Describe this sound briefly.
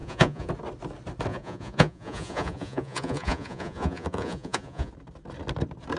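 Stiff black plastic accessory tray crackling and clicking as fingers prise an accessory out of its moulded slot.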